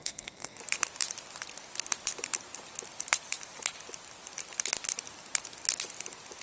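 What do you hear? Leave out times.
Large wood campfire of stacked branches burning, crackling with dense, irregular pops and snaps.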